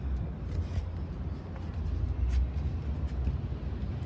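Wind buffeting the microphone: a steady low rumble, with a couple of faint clicks.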